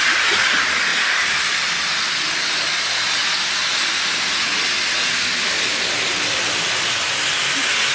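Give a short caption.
H0-scale model electric locomotive and double-deck coaches running on the track: a steady hissing rattle of small wheels rolling on the rails that swells and fades as the train comes near the microphone and moves away.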